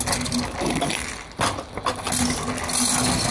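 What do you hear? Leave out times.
Stunt kick scooter rolling on rough asphalt, its wheels making a grinding rattle with scattered knocks of the deck and wheels.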